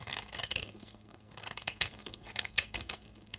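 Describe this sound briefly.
A knife blade shaving and cutting a bar of dry soap: a scrape with each stroke as the soap crumbles into flakes.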